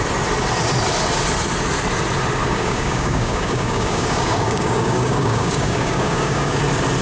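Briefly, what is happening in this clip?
Steady road and wind noise from a car driving at highway speed.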